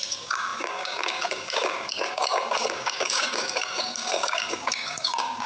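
Close-up crunching and chewing of slate pencil: a dense run of crisp crackles.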